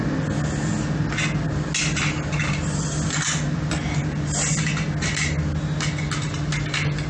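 Plastic toy food and toy kitchen utensils clicking and tapping as they are handled on a table, with two sharper knocks about two and three and a half seconds in, over a steady low hum.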